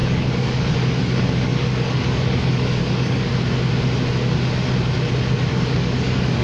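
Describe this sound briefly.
New Flyer XD40 diesel transit bus idling while stopped, heard from inside the passenger cabin: a steady low engine hum that does not change.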